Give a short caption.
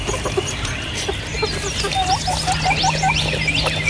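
Chickens clucking softly off and on, with scattered faint clicks and rustles.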